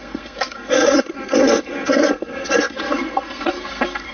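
A person slurping hot dry noodles: four loud slurps between about a half and two and a half seconds in, then softer wet chewing with small clicks.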